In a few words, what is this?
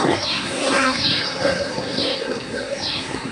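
bird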